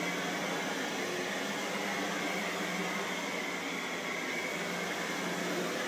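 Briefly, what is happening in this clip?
Upright vacuum cleaner running steadily, a constant motor hum under an even rush of air.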